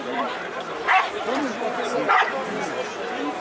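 A dog barks twice, about a second apart, the two barks standing out loudly over the chatter of many voices in a crowd.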